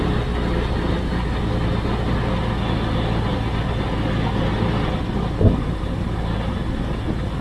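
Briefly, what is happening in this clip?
Rotax flat-four aircraft engine idling steadily with the propeller turning, its twin Bing carburettors being balanced at idle. A few short sharp knocks come through now and then.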